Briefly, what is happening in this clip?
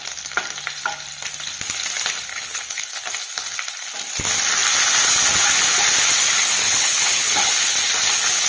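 Green chillies sizzling as they fry in hot oil in a nonstick kadai.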